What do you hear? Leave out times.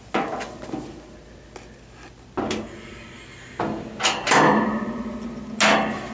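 Sheet-metal cabinet of a 220-volt electric shop heater being handled and shifted on a concrete floor: a series of about six knocks and clunks.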